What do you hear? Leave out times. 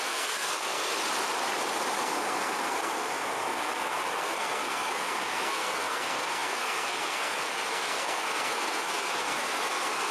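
Ocean surf: small waves breaking and washing at the shoreline, a steady rushing noise that swells slightly several times.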